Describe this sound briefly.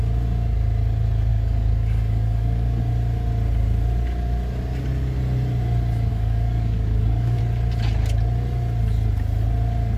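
Engine of a small orange utility vehicle running steadily as it drives along a grassy trail.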